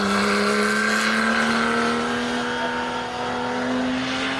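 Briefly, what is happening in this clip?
Race car engines.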